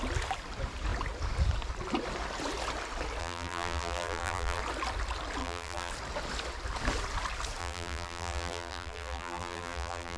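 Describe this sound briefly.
Steady rushing of river current over a rippled stretch of water, with a constant low rumble underneath.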